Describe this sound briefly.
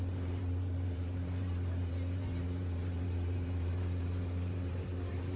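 Motorboat engine running at a steady speed under way, a constant low drone, with water rushing and splashing along the hull.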